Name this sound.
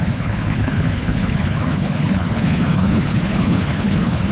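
background noise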